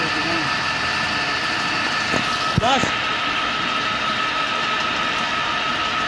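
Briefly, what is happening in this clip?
CNC milling machine's spindle and end mill cutting a slot in a metal ring, a steady machining whine with several held tones.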